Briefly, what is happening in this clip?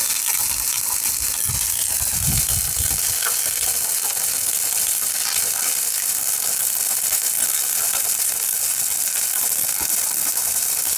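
Shielded metal arc (stick) welding with an E6013 electrode, burning a bead along the joint between steel rebar and a steel plate: a steady crackling sizzle full of tiny pops.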